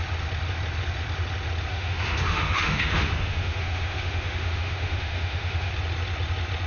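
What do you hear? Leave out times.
Shunting diesel locomotive's engine running steadily as it moves a string of container flatcars.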